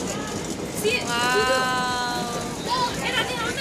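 People's voices over a steady background hum of a busy indoor market. About a second in, a voice holds one long note for about a second and a half.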